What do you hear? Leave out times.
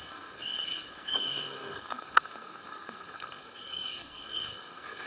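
A miniature horse walking through long grass under a rider, with short high squeaky notes coming in twos and threes and two sharp clicks.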